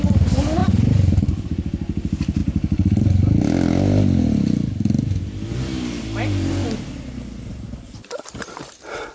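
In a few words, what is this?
motorcycle engine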